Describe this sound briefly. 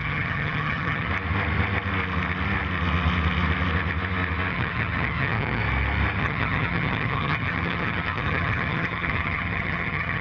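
Homemade quadcopter's brushless motors and propellers running steadily in flight, heard up close from a camera on the arm.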